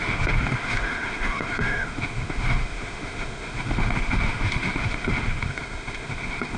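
Mountain bike rolling down a dirt forest trail: low tyre rumble with scattered rattles and knocks from the bike as it goes over bumps, over a faint steady whine.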